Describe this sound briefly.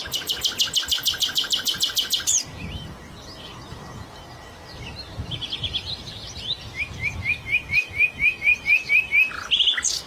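Common nightingale singing. Its phrases are long, fast trills of rapidly repeated notes separated by pauses.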